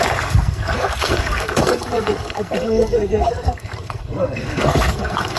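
People talking quietly over a low rumble of wind on the microphone, with one sharp knock about one and a half seconds in.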